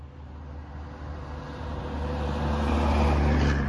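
Classic cab-over diesel truck driving past close by: its engine's steady low drone grows louder to a peak about three and a half seconds in, with a rush of noise as it goes by, then begins to fade.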